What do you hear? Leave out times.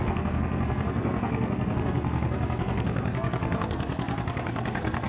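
Farm tractor engine running hard under full load as it pulls a weight-transfer sled: a loud, steady engine sound with rapid firing pulses.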